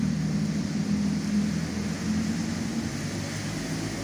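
A steady low engine hum, likely from a nearby vehicle, over a soft even hiss of rain. The hum fades out about three seconds in.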